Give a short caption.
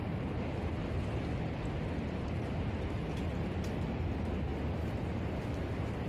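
Steady low rumbling noise of wind on the microphone on an open beach.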